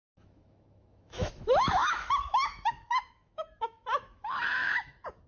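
A person shrieking and laughing hard in high-pitched bursts. The bursts repeat roughly four times a second, with short gasping breaks between them.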